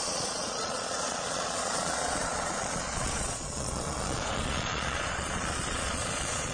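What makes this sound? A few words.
model jet turbine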